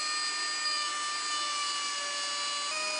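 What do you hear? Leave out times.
Table-mounted router running at high speed, its motor whining steadily while a bearing-guided trim bit cuts along the edge of a wooden board.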